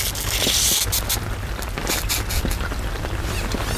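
Rain falling on a fishing umbrella overhead: scattered, irregular drop taps over a steady low rumble, with a brief louder rustling hiss about a second in.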